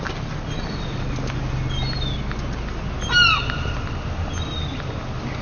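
A bird gives one loud, short call that slides downward in pitch about halfway through. Around it are repeated short, high, falling chirps from smaller birds, faint footsteps on pavement and a steady low hum.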